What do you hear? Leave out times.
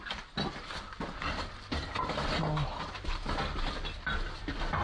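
Airsoft guns firing: scattered sharp cracks.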